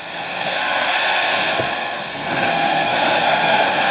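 Ajax the Anteater consumer ground fountain firework from Miracle's Zoo Box spraying sparks: a steady rushing hiss that builds over the first second, dips briefly midway, then carries on evenly.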